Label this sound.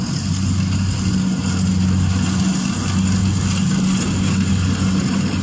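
combine harvester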